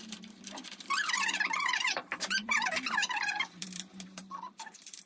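Metal screws in a cat scratching post's frame squeaking as they are turned out with a wrench: a dense run of high, wavy squeaks for a couple of seconds, with a few light clicks after. A steady low hum runs underneath.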